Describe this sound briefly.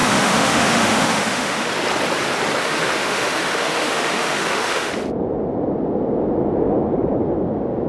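A layered nature soundscape: a low rumble with high chirping over it.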